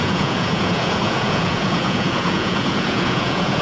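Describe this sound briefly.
DB class 050 2-10-0 steam locomotive No. 050-411 working its train up a steep climb.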